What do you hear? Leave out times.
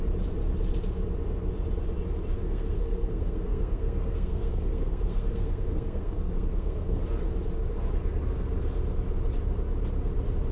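Caterpillar C13 ACERT inline-six diesel of a 2009 NABI 416.15 transit bus running under way, heard from the rear seats as a steady low rumble.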